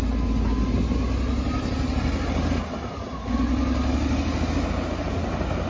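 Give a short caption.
Komatsu D85EX bulldozer's diesel engine running hard, a heavy low drone with a faint high whine that rises and falls.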